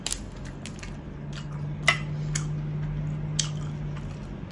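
Raw blue crab shell cracked and pulled apart by hand: several sharp cracks and snaps, spaced out, over a low steady hum that fades out near the end.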